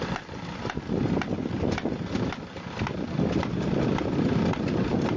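Small stationary engine running while belt-driving a bench machine, with a sharp, regular click about twice a second.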